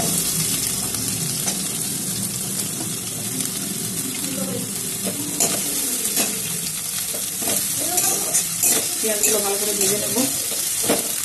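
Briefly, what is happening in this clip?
Sliced onions sizzling steadily in hot mustard oil in a kadai.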